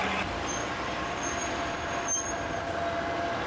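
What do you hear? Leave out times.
Diesel city bus running as it pulls past close by, with a steady whine over the engine noise.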